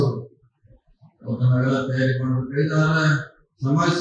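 A man speaking into a microphone: a short phrase, a pause of about a second, then a longer phrase that ends just before the next one starts.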